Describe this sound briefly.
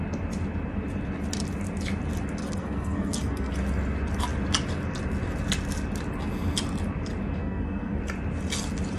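Eating breadcrumb-coated deep-fried chicken: irregular crunches and crackles of the crisp crust being chewed and torn, with wet chewing, over a steady low hum.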